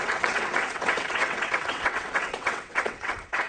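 Audience applauding, a dense patter of many hands clapping that thins out near the end into a few last separate claps.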